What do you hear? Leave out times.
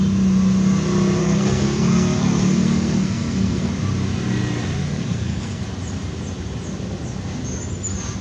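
A motor vehicle's engine going by.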